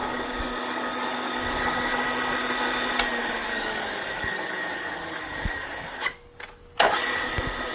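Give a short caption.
Bridgeport milling machine's spindle motor running a drill bit to drill out a broken heat-shield screw, a steady whine with several held tones.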